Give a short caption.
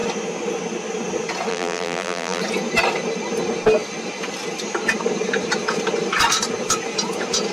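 Scattered clinks and knocks of a metal cup and bottle being handled on a wooden log table.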